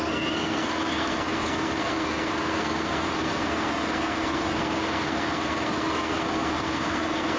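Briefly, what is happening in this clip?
Steady machine hum over an even background noise.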